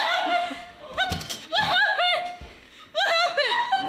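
Several women laughing together in high-pitched bursts that come in three rounds, with brief lulls between them.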